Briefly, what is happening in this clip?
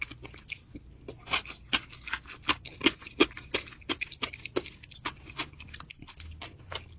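Close-miked mukbang eating: a person chewing and crunching food.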